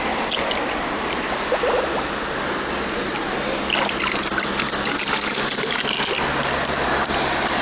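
A child's hands splashing and scooping in shallow seawater, a cluster of small trickling splashes from about three and a half seconds in lasting a couple of seconds, over a steady hiss.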